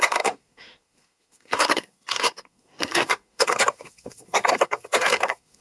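Makeup items and a clear acrylic organiser drawer being handled: quick hard plastic taps and rattles in short clusters, with brief pauses between them.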